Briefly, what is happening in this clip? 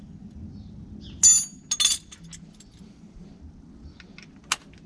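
Metal sockets and tools clinking as they are handled.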